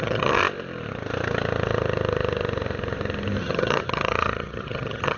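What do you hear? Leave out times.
Single-cylinder four-stroke engine of a Honda CG 150 Titan with a short straight-through exhaust, running loud under way.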